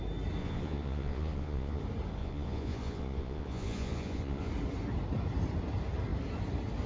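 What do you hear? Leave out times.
Norfolk Southern welded-rail train's loaded rail flatcars rolling past: a steady rumble of steel wheels on the rails.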